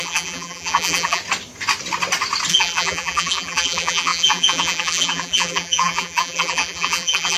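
All for Paws Flutter Bug cat toy running on batteries, its motor whirling the butterfly around on a wire with a rapid, irregular plastic clicking and rattling.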